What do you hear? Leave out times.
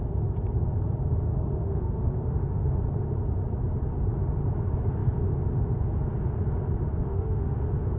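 Tyre and wind noise inside a Tesla's cabin at highway speed.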